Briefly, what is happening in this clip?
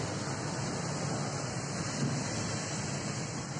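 Steady engine and road noise heard inside the cabin of an intercity bus travelling at speed, with a low hum under an even hiss.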